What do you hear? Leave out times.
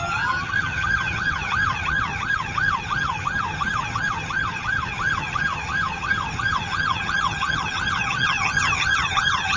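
Police car siren.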